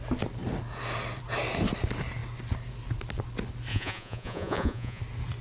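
Small plastic Lego pieces clicking and tapping against each other and the table during building, with a short breathy rustle a little over half a second in.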